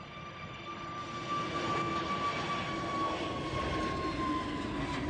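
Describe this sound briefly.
Twin-engine jet airliner taking off.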